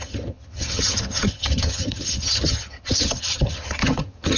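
Woodland Wardens Oracle cards being handled: cards sliding and flicking against one another in irregular bursts of rustle, with a few short knocks as the deck is gathered together.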